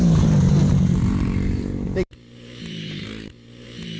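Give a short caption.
Yamaha TTR-90 dirt bike's small four-stroke single running hard close by.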